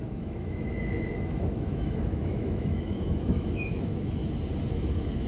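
Bombardier R142 subway train in motion: a steady low rumble of wheels on rail, with thin high squealing tones that come and go.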